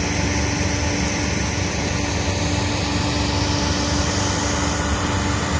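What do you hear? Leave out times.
Fan-type snow gun running: a steady rush of air and water spray over a constant fan hum. The high hiss swells and fades a few times.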